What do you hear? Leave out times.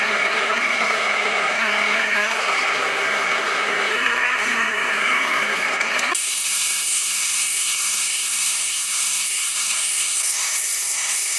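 Light clicks and knocks of wood being handled.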